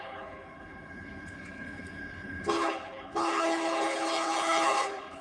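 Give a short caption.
Horn of the lead Union Pacific EMD SD70M diesel locomotive sounding the grade-crossing signal: two long blasts, a short one and a long one, on a chord of several notes.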